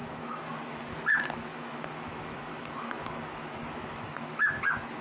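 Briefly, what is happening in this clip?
An African grey parrot mimicking a small dog's yappy bark.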